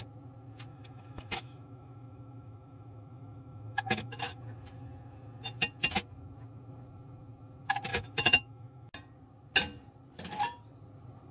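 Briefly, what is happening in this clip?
Kitchen utensils and cookware clicking and clinking lightly, about a dozen short knocks in small clusters, over a steady low hum.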